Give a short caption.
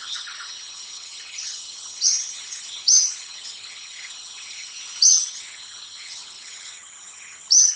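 Forest ambience.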